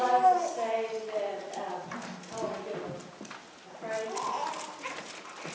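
A fairly high-pitched voice speaking away from the microphone, its words indistinct, in a few short phrases with brief pauses.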